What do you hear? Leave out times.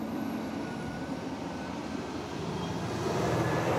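A lorry passing on the road.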